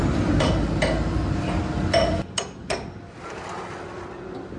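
Heavy construction machinery running with a low engine rumble, struck by about five sharp, ringing metal-on-metal clanks. The rumble eases off about two seconds in.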